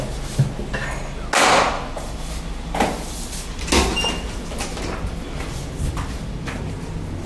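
Cabin door on a ferry shutting with a loud clunk about a second in, followed by a second, lighter knock a couple of seconds later, over a steady low hum.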